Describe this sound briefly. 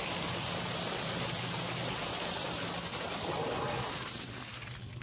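Submersible sump pump, a Zoeller M98, pumping a full basin out through a 1.5-inch pipe.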